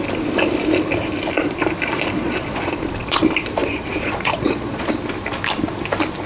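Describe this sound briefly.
A person chewing a bite of crispy-coated air-fried chicken drumstick: irregular crunches of the coating between softer chewing.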